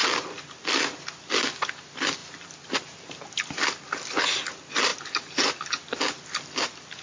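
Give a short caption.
Close-miked eating sounds: a person biting and chewing crunchy food in a string of quick, sharp crunches.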